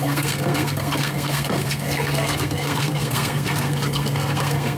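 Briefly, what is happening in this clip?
Hand wire whisk beating a thin liquid batter in a plastic bowl.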